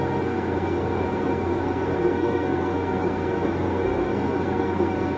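Steady background hiss with a faint constant hum (room tone), with no distinct events.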